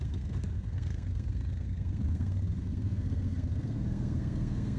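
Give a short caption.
ATV engine running under load as the quad drives through mud, its revs rising and falling the whole time.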